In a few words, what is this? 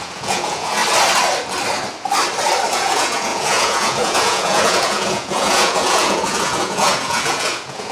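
firecrackers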